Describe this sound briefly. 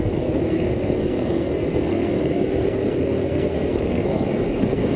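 Racing go-kart engine recorded from onboard the kart, running hard with its pitch repeatedly rising and falling as the throttle is lifted and reapplied through the corners, over a steady low rumble.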